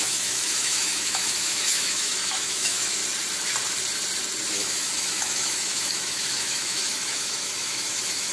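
Cauliflower florets and tomato frying in oil in a kadai, sizzling steadily. A slotted steel spatula stirs them, with a few light clicks against the pan.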